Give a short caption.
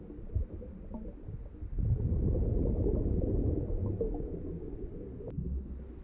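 Scuba breathing heard underwater.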